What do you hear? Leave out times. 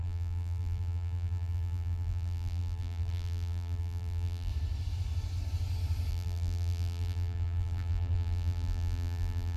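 Diesel train approaching: a steady low engine rumble that slowly grows louder.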